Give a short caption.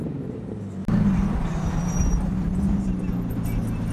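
Car engines running on the road.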